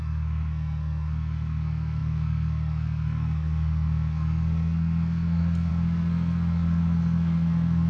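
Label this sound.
truck engine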